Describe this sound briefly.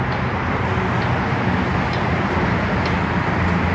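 Road traffic on a multi-lane city road: steady tyre and engine noise.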